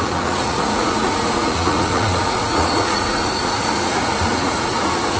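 Engine lathe running steadily: a motor and gear hum with thin high whining tones over a constant mechanical rush.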